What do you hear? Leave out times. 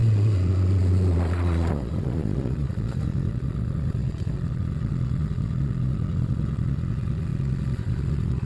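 Sport motorcycle engine running under way, heard from onboard with wind rush over the microphone.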